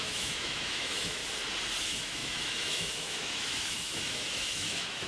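James Kay steam engine running during a troublesome start, enveloped in escaping steam: a loud steady hiss of steam with a rhythmic pulse of puffs, about two a second.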